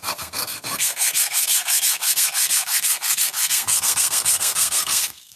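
Hand-held abrasive block scrubbed back and forth over rusty thin sheet steel, a quick run of rasping strokes at about five a second, taking the rust off. The scrubbing stops about five seconds in, followed by a couple of single strokes.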